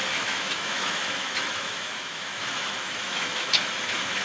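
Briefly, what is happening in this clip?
A steady hiss with a few soft, irregular clicks and taps scattered through it.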